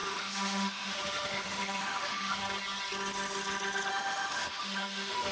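Small handheld cordless power tool's motor whirring steadily at a constant pitch.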